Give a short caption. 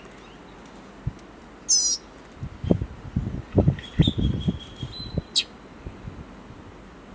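Northern mockingbird fledgling calling.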